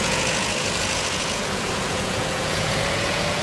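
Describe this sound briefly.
Old farm tractor engines running steadily at low road speed as the tractors drive past one after another.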